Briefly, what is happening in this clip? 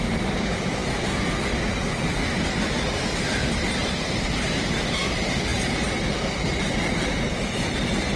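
Container freight train's wagons rolling past close by: a steady rumble of wheels on rail with clickety-clack over the rail joints and a faint steady high wheel squeal.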